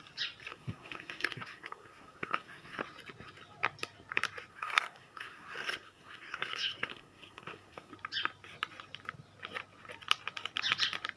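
A sheet of lined paper being folded by hand into a box: irregular crinkling and rustling with short, sharp snaps as the folds are pressed and pushed into shape.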